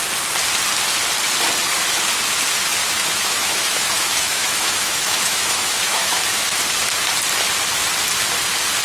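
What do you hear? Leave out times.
Steady heavy rain: an even hiss with faint scattered drop ticks.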